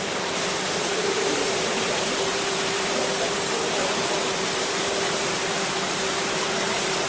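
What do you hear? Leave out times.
Small artificial waterfall running over rocks into a pond: a steady rush of falling water, with a faint steady hum underneath.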